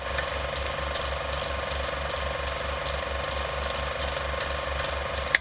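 A rapid mechanical clicking rattle, like a ratchet or gear train, at about four clicks a second. It starts suddenly and runs evenly, then stops with a sharp click about five and a half seconds in.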